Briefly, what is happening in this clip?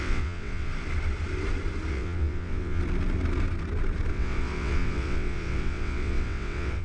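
Honda CRX Si's four-cylinder engine driven hard, its pitch climbing under acceleration and falling back on lifts and shifts again and again.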